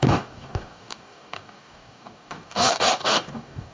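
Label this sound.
cordless screwdriver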